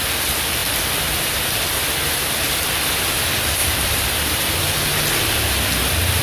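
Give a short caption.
Heavy rain falling steadily, a dense even hiss.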